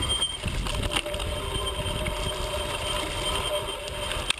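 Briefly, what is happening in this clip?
Continuous rumble and wind buffeting on a camera microphone during a fast ride down a rough, leaf-covered forest trail.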